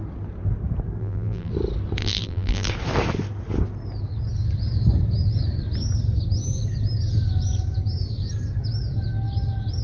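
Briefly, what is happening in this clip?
Domestic cat purring steadily while being stroked.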